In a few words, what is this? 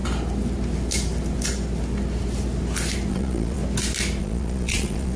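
plant stalks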